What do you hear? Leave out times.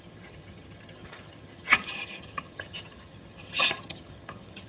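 Flat screwdriver prying at a stubborn sealed plastic electrical connector on a glow plug controller: a handful of sharp clicks and short scrapes, with quiet gaps between. The connector will not release, held by squeeze tabs on both sides.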